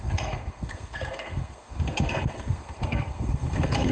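Hand-cranked well windlass paying out its steel cable to lower a wooden seat board into a concrete-ring well: irregular metallic clicks and knocks, about one a second, over a low rumble.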